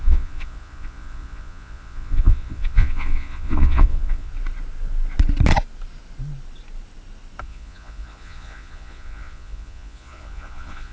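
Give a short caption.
A plastic sit-in kayak being paddled: paddle blades dipping and water lapping at the hull, under a steady low wind rumble on the microphone.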